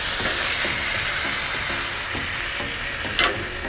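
A ribeye steak sizzling on a hot Blackstone griddle's steel cooktop just after being flipped. The steady hiss is loudest at the start and eases off a little, and there is one sharp click about three and a half seconds in.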